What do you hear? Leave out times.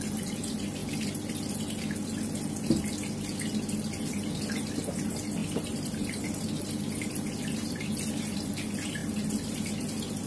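Reef aquarium's water circulation: a faint, steady trickle and dripping of moving water.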